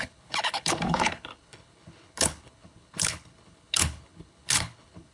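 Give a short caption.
Hands pressing and squishing slime, making sharp wet clicks and pops.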